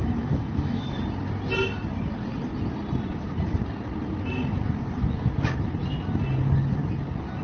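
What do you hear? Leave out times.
Road traffic.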